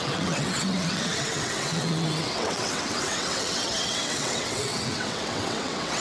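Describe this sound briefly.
Several radio-controlled late model race cars running laps on a dirt oval, their motors whining up and down in pitch as they pass, over a background of people's voices.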